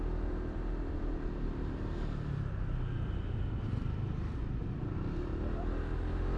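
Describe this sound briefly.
Motor scooter engine running while riding, its pitch rising and falling several times with the throttle, over a steady low rumble.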